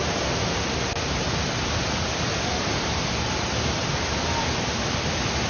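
Steady rush of a large double waterfall, two cascades pouring down a rock face into a plunge pool.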